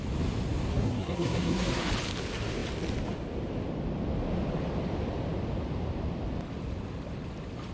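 Sea swell breaking on a rocky reef: a wave crashes and surges through the rocks in white water about one to three seconds in, then settles into a steady wash. Wind buffets the microphone.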